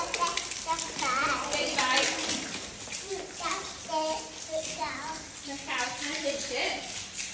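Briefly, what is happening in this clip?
A toddler babbling and calling out while playing in water, with water running and spattering onto a concrete floor.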